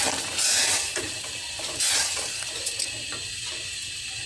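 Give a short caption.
Plums simmering in water in a stainless steel pot with a steady faint bubbling hiss, while sugar is stirred in with a silicone spatula. There are a few light knocks early.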